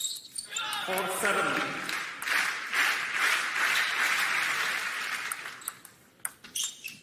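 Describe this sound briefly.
A few sharp table tennis ball clicks off bats and table in a short rally.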